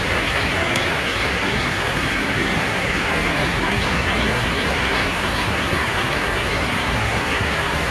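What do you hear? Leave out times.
Steady heavy rain, an even hiss without change.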